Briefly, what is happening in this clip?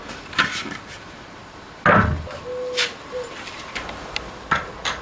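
Cordless drill boring a hole through the top stave of a small cherry-wood barrel.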